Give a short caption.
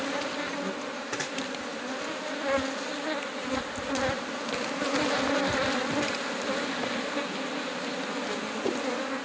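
Honeybee colony buzzing steadily over the frames of a hive that has been broken open and robbed of its honey.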